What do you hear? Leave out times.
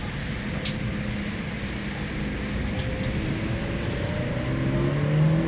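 Steady hiss of heavy rain.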